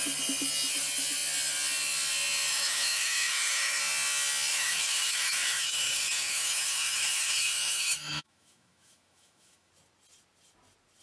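Small bench-top saw running and cutting a thin wooden strip: a steady motor hum under loud cutting noise that stops abruptly about two-thirds of the way through. After it, faint light taps and rubbing as the wooden strips are handled.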